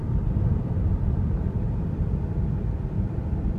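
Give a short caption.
Car driving slowly along a paved street, heard from inside: a steady low rumble of engine and tyres on the road.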